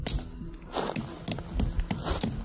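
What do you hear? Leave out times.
Scattered light clicks and ticks, irregular and unevenly spaced, with some rustling, from tent gear being handled while a tent is laid out and pitched.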